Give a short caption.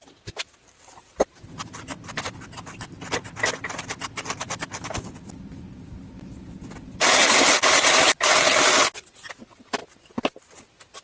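Hand-cranked drum carder working Romney wool.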